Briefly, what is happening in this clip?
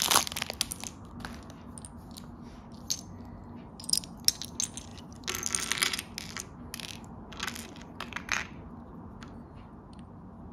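Thin clear plastic parts bag crinkling and rustling steadily as it is handled and torn open.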